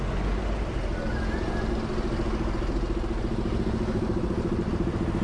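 Street traffic heard from a moving electric scooter: wind rumbling on the microphone and road noise, with a steady low hum.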